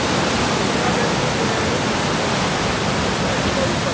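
Ocean surf breaking and washing into foam, a steady rushing hiss.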